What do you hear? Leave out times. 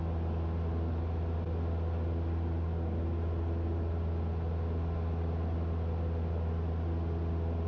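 Cessna 172's piston engine and propeller droning steadily in the climb, heard from inside the cabin: an even low hum with a row of overtones above it.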